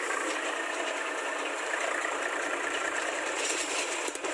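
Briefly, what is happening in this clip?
Eicher 380 three-cylinder tractor running a Redlands baler off its PTO: a steady mechanical clatter of the baler's chains and sprockets over the running engine.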